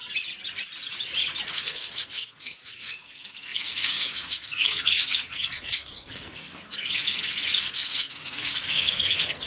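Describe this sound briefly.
A flock of budgerigars chattering and warbling nonstop, a dense mix of high chirps, squawks and quick clicks.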